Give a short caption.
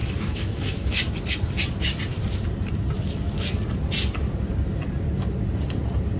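Desi rooster pecking grain off a concrete floor.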